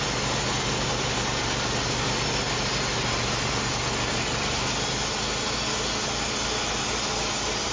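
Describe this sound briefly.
Engine of a Timberking B-20 portable bandsaw mill running steadily with a constant high hiss.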